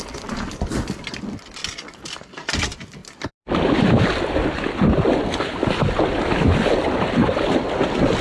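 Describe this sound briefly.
Small clicks and rattles of tackle being sorted in a vehicle's cargo area.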